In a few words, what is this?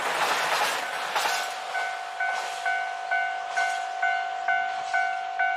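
level crossing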